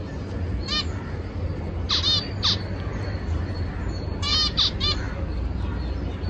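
Small cage finches calling: short, clipped chirps, a few single calls and two quick clusters of several calls about two and five seconds in, over a steady low rumble.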